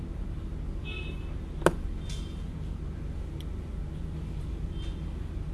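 Steady low electrical hum of room tone, with one sharp click about two seconds in and a few faint high squeaks.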